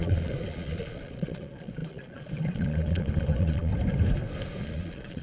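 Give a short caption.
Scuba diver breathing through a regulator underwater.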